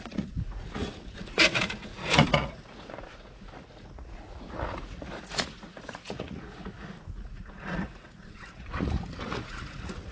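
A largemouth-size bass being landed in a net beside a kayak: irregular splashing and knocks of the net and gear, loudest about two seconds in.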